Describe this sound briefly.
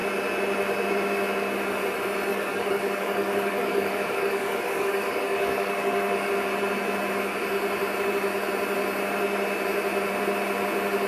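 Electric stand mixer running steadily with its flat beater creaming butter, icing sugar and eggs in a steel bowl.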